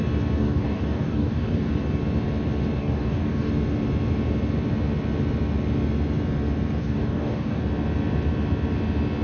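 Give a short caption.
Cabin noise of an Airbus A319-112 climbing, heard from a window seat by the wing: the steady roar and hum of its CFM56-5B jet engines and the airflow.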